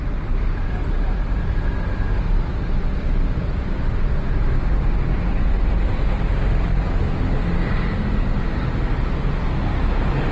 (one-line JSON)
{"title": "富泉飯店, 礁溪鄉德陽村 - Traffic Sound", "date": "2014-07-21 18:56:00", "description": "In front of the hotel, Traffic Sound\nSony PCM D50+ Soundman OKM II", "latitude": "24.83", "longitude": "121.77", "altitude": "14", "timezone": "Asia/Taipei"}